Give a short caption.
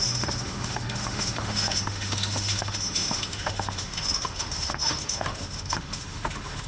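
Team of two Belgian draft horses walking at a steady pace, their hooves clip-clopping on asphalt in an uneven overlapping rhythm.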